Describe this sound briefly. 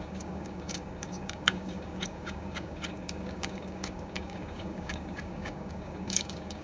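Small metal hand tools clicking and tapping against an opened smartphone's internal frame and parts, in irregular sharp clicks with a few louder ones, over a steady low hum.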